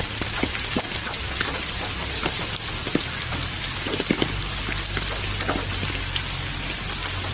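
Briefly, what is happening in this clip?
Steady rain falling, with many individual drops ticking on a surface over a low rumble.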